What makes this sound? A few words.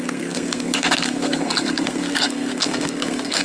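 motor hum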